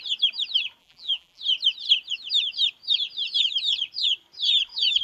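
A group of downy chicks peeping: many quick, high chirps, each sliding down in pitch, overlapping one another, with a brief lull about half a second in.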